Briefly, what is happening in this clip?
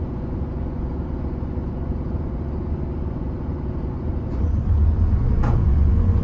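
Optare Versa single-deck bus engine idling, heard from inside the cabin.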